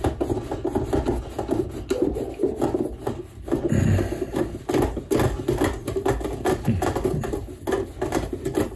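Phillips screwdriver turning a screw out of a sewing machine's plastic housing: a fast, uneven run of small scratchy clicks and creaks, with a sharper click at the very end.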